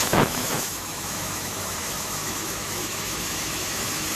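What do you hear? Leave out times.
300W CO2 mixed laser cutter: first a steady low hum with a few faint short beeps.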